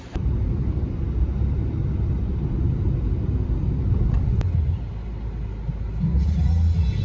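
Low, steady rumble of a car driving, heard from inside the cabin; it starts abruptly about half a second in.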